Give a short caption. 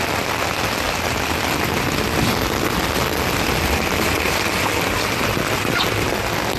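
Steady rain falling, its drops hitting the fabric of an umbrella held just overhead as a dense, even spatter of small ticks.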